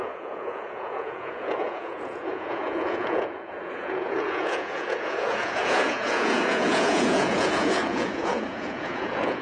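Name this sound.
jet engine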